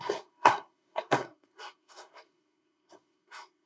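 Kitchen utensils and containers being handled: a run of short scrapes and knocks, about two or three a second, growing fainter, over a faint steady hum.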